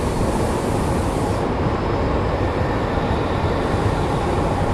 the pier of Uribitarte near the river and in front of the town hall